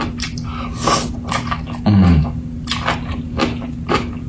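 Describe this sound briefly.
Close-miked chewing of sushi rolls, with wet mouth clicks and small crunches throughout.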